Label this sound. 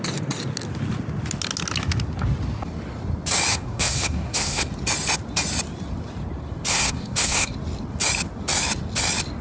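spray paint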